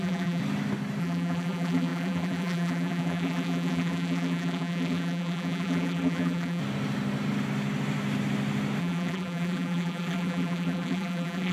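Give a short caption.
Tow boat's engine running steadily, a low even drone, over the rushing hiss of the churning wake.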